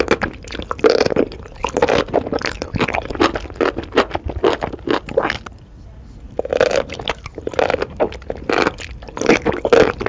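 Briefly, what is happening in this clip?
Mouth sounds of a person eating saucy noodles and enoki mushrooms with chopsticks: wet chewing and squelching in irregular bursts, with a couple of short pauses.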